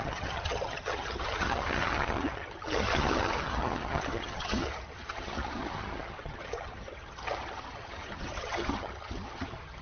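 Choppy water splashing and lapping against a small boat, coming in uneven surges.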